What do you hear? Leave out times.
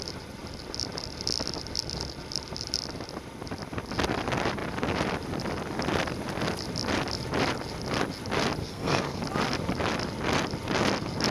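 Wind rushing over the microphone of a camera riding on a road bike at racing speed, mixed with tyre and road noise.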